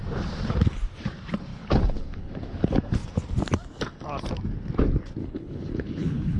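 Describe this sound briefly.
Wheeled suitcase being pulled out and rolled across a parking lot: a string of knocks and clicks as it is handled.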